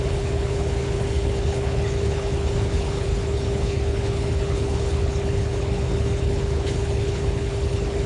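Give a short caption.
Neoplan AN440 transit bus with a Cummins ISM diesel cruising steadily at about 70 mph: a loud, even, low engine and road rumble with a constant whine held over it.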